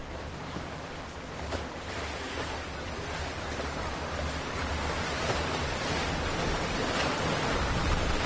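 Churning, turbulent canal water rushing and splashing, with wind buffeting the microphone in a low rumble; it grows louder near the end.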